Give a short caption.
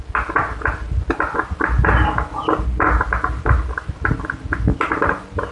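Metal spoon stirring a thick curry-powder paste in a ceramic bowl.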